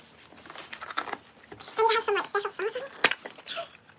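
A child's high voice murmuring indistinctly about halfway through, over soft rustling of hands working modelling dough on paper, with one sharp click a little after three seconds.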